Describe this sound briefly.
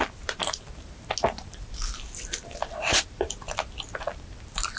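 Close-miked chewing of a mouthful of soft Krispy Kreme doughnut with whipped cream, with many short sharp mouth clicks.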